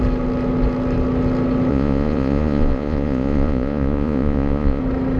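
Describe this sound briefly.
Detroit Diesel 6-71 two-stroke inline six in a 1950 GMC 970 truck, pulling under load, its note slowly rising.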